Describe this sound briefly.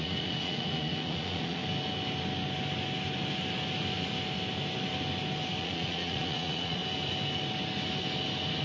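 Laser cutting machine running on leather: a steady rushing hum with a constant high whine and a fainter lower tone.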